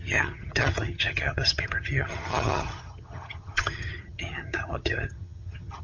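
Soft whispering mixed with the handling of a plastic DVD case as it is turned over, with a few sharp clicks from the case, two of them about a second and three and a half seconds in.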